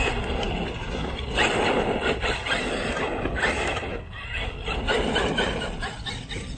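Traxxas X-Maxx 8S RC monster truck's brushless electric motor whining and its tyres rushing over asphalt and grass in several short bursts of throttle, each about a second long, with brief lulls between.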